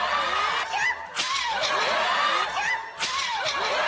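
A sharp crash as roof tiles are smashed, followed by a high, wavering cry of 'aah'. The same clip repeats about every two seconds, three times over.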